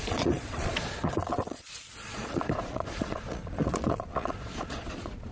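Scattered light knocks, taps and rustles of hands handling a flexible PVC spa pipe, with one sharp click about two and a half seconds in.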